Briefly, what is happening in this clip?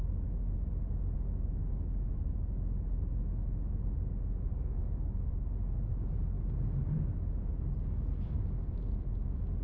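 Mercedes-Benz Actros 1851 truck's straight-six diesel engine running steadily, mixed with road and cab noise.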